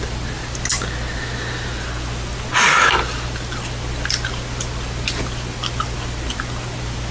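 A man chewing a mouthful of tteokbokki (chewy rice cakes), with soft mouth clicks and one short breathy sound about two and a half seconds in.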